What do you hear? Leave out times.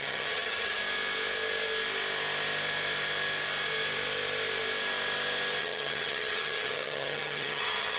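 Belt grinder running steadily with a workpiece pressed against the belt.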